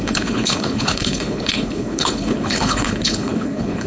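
A person eating: chewing with scattered small clicks and crackles, several a second, at an irregular pace.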